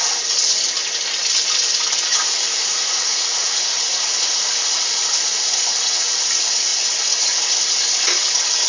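Kitchen sink faucet running in a steady stream, with a brief knock shortly before the water stops abruptly near the end.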